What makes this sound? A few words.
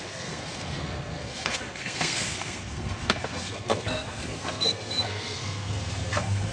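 boat engine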